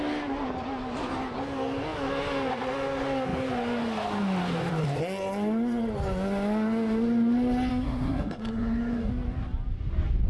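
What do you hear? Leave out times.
Rally cars at racing speed on a twisting tarmac stage, one after another.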